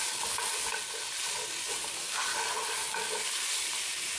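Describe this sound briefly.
Shredded vegetables and chicken sizzling as they stir-fry in a nonstick pot, with a spatula scraping and tossing them.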